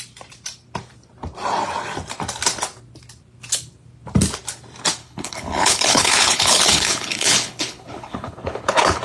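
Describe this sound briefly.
A 2023 Topps Series 1 baseball-card hanger pack being opened: its wrapper is torn and crinkled in several stretches, with scattered clicks and taps in between.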